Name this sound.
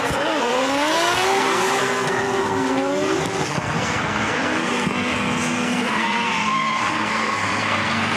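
drift car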